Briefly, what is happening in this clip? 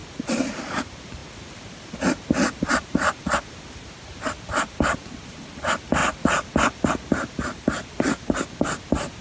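Yellow graphite pencil sketching on paper.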